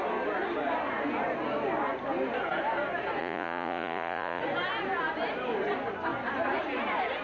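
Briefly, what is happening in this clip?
Crowd of people all talking at once, a steady babble of many overlapping voices with no single voice standing out.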